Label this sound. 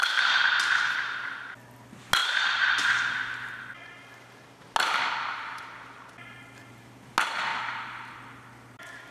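baseball bat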